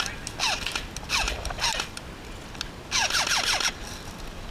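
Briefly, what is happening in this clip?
Dry bracken, twigs and pine litter crackling and snapping under footsteps and a body moving low through the undergrowth.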